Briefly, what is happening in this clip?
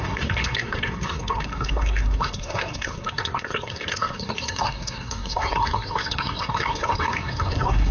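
Thin stream of tap water trickling and dripping into cupped hands, with a small bird bathing and splashing in the pooled water.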